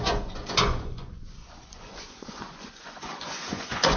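Knocks and thuds of firewood logs being handled and set onto a platform trailer, with a sharp knock about a second in and a louder burst near the end.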